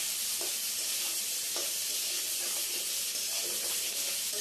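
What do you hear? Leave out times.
Potato wedges and spring onion stalks sizzling steadily in hot oil in an aluminium kadai, with a metal spatula repeatedly scraping and stirring against the pan.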